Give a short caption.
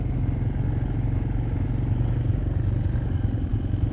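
Quad bike (ATV) engine running steadily at a low, even pace while riding along a dirt track, heard from on board the machine.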